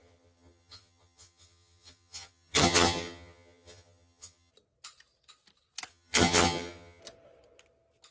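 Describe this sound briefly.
12-gauge side-by-side double-barrel coach gun being fired.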